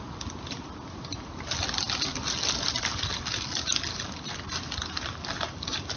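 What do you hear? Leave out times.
Thin plastic bag crinkling and rustling as it is wrapped around a dye-soaked mask, in several spells.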